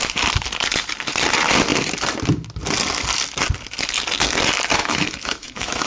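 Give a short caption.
Foil wrappers of Topps Chrome trading-card packs crinkling and tearing as they are ripped open by hand. The crackling is continuous and irregular.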